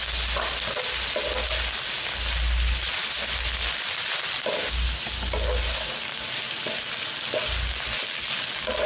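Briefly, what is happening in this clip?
Sliced onions, curry leaves and coriander leaves sizzling steadily in hot oil in a nonstick pan, with a wooden spatula scraping and tossing them in repeated strokes.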